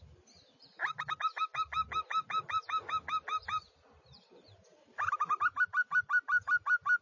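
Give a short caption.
Zebra dove (perkutut) calling.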